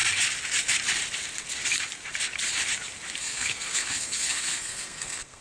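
Footsteps crunching and rustling through dry leaf litter and old crusty snow, with brush brushing past; the crunching stops shortly before the end.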